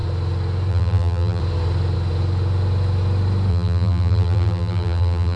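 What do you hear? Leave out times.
Can-Am Commander's V-twin engine running at a steady idle, warming up so the coolant circulates while air is burped out of the radiator.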